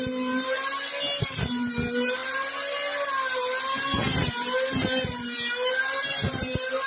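Electric palm sander running against a wooden door, its motor whine wavering in pitch as it is pressed and moved, with irregular knocks and scrapes from the pad on the wood.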